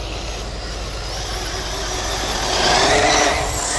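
Radio-controlled trucks racing on a dirt track: a steady motor noise that swells about three seconds in, with a rising whine as one comes close.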